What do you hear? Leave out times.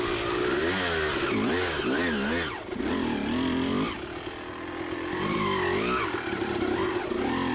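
Suzuki RM250 two-stroke single-cylinder dirt bike engine, heard on board, revving up and down again and again as the throttle is worked over a muddy trail.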